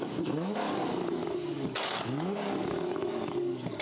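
A car engine revving hard over and over, its pitch climbing, holding briefly, then dropping several times in a row. Two sharp cracks come about halfway through and again near the end.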